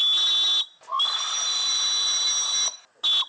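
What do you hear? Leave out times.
Brass steam whistle on a small coal-fired live-steam locomotive, sounded in a series of about six high-pitched blasts, some long and some short toots, each cut off sharply.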